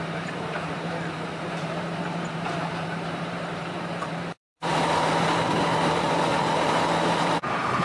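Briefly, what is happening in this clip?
Steady low hum of an engine running, under outdoor background noise.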